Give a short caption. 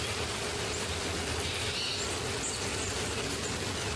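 Spotted towhee calling.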